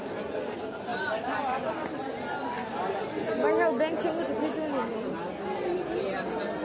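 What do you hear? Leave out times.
Crowd chatter: many voices talking over one another.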